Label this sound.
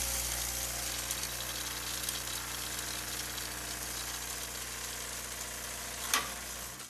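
bowl feeder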